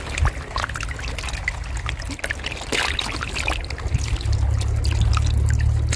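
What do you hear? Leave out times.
Water trickling and pouring steadily from two plastic pipes into a shallow muddy pool.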